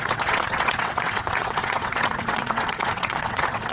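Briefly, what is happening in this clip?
An audience applauding: a steady round of many hands clapping at once.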